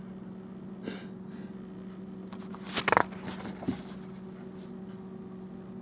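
Paper page of a spiral-bound booklet being turned by hand: a light rustle about a second in, then a louder swishing turn just before three seconds in, with a few smaller rustles after it as the page settles. A steady low hum runs underneath.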